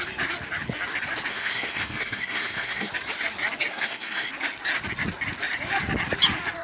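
A crowd of mallards and Eurasian coots calling over one another: a steady chatter of overlapping quacks and short, sharp calls.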